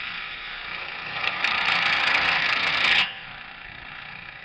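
Skil scroll saw with a 1.6-amp motor running, its reciprocating blade cutting into a wooden board. The cutting noise grows louder from about one and a half seconds in and stops sharply about three seconds in as the board comes off the blade, leaving the saw running steadily.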